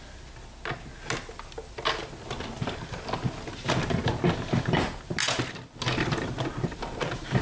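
Sizzix Big Shot manual die-cutting machine being hand-cranked, the plate sandwich with the dies rolling through the rollers with uneven clicks and rumbling, and one sharper click about five seconds in.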